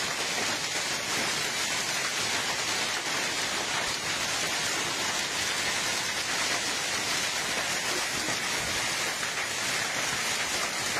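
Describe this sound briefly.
Heavy rain pouring down steadily: a dense, even hiss that keeps the same strength throughout.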